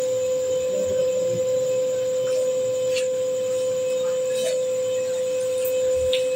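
A faint, steady tone held at one mid pitch, over low room noise with a few faint ticks.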